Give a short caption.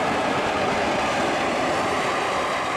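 Electric locomotive running light along the track.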